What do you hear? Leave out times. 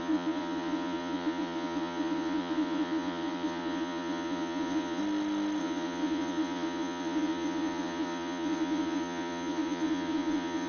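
Drill press converted to a milling machine, running steadily while an indexable carbide-insert end mill cuts a slot in a hardened steel lathe tool holder. It is a loud, even machine hum with one strong steady tone that holds without change.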